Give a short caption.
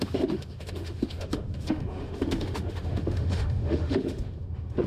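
Irregular knocks and thumps in a small aluminum boat as a landed shovelnose guitarfish is handled on the wet deck, over a steady low rumble.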